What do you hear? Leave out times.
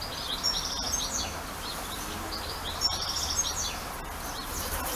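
Songbirds singing.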